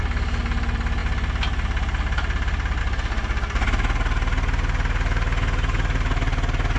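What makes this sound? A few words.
tractor engine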